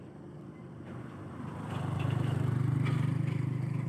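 A motor vehicle drives past close by: its engine hum swells about two seconds in, holds loud for a second or so, then fades away.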